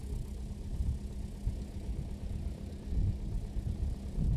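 Light aircraft's piston engine idling with its propeller turning, a steady low drone that swells louder about four seconds in.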